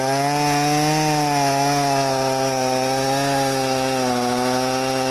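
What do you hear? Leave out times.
Stihl 021 two-stroke chainsaw running at high throttle while cutting cherry logs.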